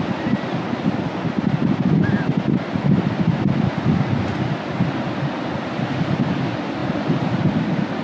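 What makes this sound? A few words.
wind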